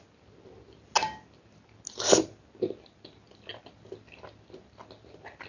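Close-miked eating sounds of jjajangmyeon, thick noodles in black bean sauce: a noodle slurp at the start, a sharp click about a second in, a louder slurp a little after two seconds, then soft wet chewing with small lip smacks.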